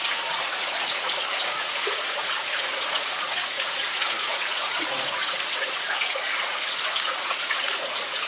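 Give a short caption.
Steady, even hiss like trickling water.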